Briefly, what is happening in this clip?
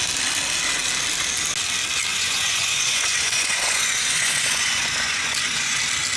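Battery-powered toy Thomas engine running along plastic track, its small motor and gears whirring with a steady rattle.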